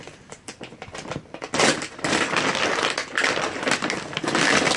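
Plastic candy bag crinkling as it is handled and worked open, starting about two seconds in after a few faint clicks.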